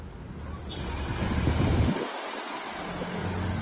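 Street traffic: a motor vehicle passing close, its noise building to a peak about two seconds in over a steady low rumble.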